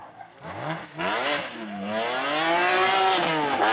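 Rally car engine revving hard as the car comes along the stage, getting loud a little over a second in, its pitch climbing, dipping and climbing again.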